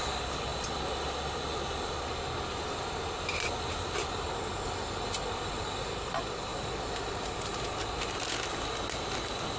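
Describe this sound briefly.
Small gas-canister camping stove: gas hisses briefly.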